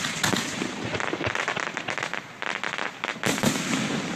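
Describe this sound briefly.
Aerial fireworks shells bursting in the sky.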